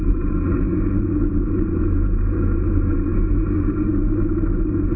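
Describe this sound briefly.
Motorcycle engine running steadily as the bike rides along a winding road, heard close up from on the bike.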